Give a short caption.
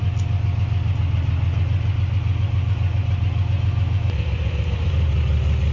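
Crane engine running steadily with a low hum while it lifts the old propeller shaft.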